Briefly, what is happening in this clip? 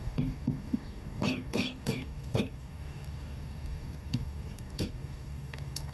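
Walnuts being cracked with a hand-held stone on a flat stone.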